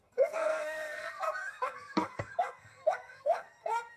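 A person laughing: a drawn-out voiced sound, then a run of short laughs at about two to three a second. A sharp knock comes about two seconds in.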